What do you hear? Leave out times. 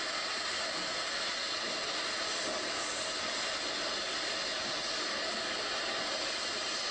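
Steady loud steam hiss from a sound-equipped HO model steam locomotive as it pulls slowly away.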